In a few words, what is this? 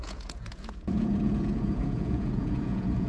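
yarder engine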